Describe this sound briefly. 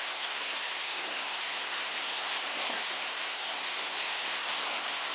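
Bigăr waterfall: water falling in many thin streams over a moss-covered rock ledge and splashing into the pool below, a steady even hiss.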